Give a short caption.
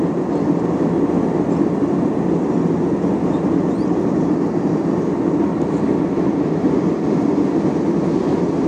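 Steady cabin noise of a jet airliner in cruise: engine and airflow noise heard through the fuselage as a constant low rumble.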